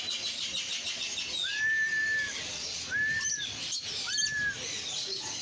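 Caged birds chirping in a busy high chorus, with three clear whistled notes in the middle, each sliding up and then holding, about a second apart.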